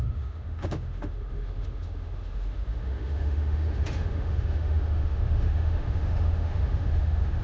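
Ford 7.3-litre Power Stroke turbo-diesel V8 running, heard from inside the cab as the van drives. It gets louder about three and a half seconds in as it pulls ahead, with a few sharp clicks over the rumble.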